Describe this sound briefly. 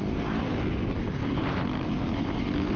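Yamaha YZ450FX's single-cylinder four-stroke dirt-bike engine being ridden hard, revving up and dropping back again and again as the throttle is worked through the turns, over constant wind and road noise.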